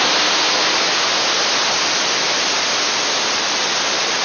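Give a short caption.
Turbocharged Chevrolet LS V8 on an engine dyno making a full-throttle pull, a loud dense roar.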